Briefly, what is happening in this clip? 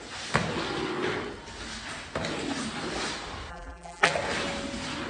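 Metal clanks and knocks at irregular intervals, about seven in all, over a steady background din. A few ring briefly.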